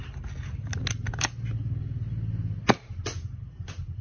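Metallic clicks from a 1911-style pellet pistol being handled: a quick cluster of clicks about a second in, then one sharp, loud click near three seconds followed by two lighter ones, as the action is worked and the hammer is left cocked. A low steady rumble lies underneath.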